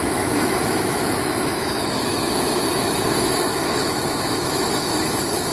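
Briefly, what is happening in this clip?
Propane weed-burner torch (a Harbor Freight "flame thrower") burning at full flame with a loud, steady rush.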